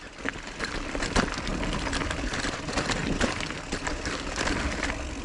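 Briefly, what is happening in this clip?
Mountain bike riding over a rocky gravel singletrack: tyres crunching over loose stones and the bike rattling over bumps, with a constant low rumble.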